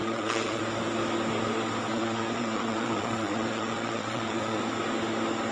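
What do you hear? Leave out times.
INVT HT33120 modular three-phase UPS humming steadily while it runs on inverter and carries a light load: cooling fans over a mix of low and higher electrical tones. A few short faint clicks sound now and then.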